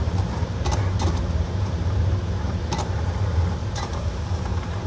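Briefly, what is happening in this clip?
Pen plotter's stepper motors whirring steadily as the carriage drives a marker across the sheet, drawing PCB traces.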